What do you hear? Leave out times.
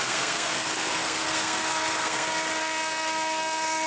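Electric locomotive's horn sounding through heavy rain: one long blast, a short break.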